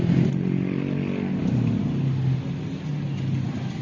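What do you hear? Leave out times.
A motor vehicle's engine passing on the street.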